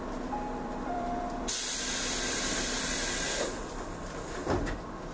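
Stopped electric commuter train with a steady hum, then a loud hiss of compressed air that starts suddenly and lasts about two seconds, and a single thud near the end.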